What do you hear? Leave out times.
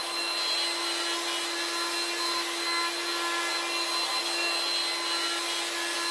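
CNC router's spindle motor running at a steady high speed, a constant whine.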